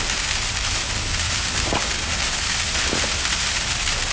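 The lit fuse of a firework cake sizzling with a steady hiss, with two faint knocks about two and three seconds in.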